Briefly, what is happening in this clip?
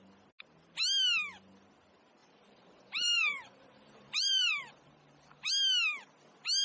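Domestic cat meowing over and over.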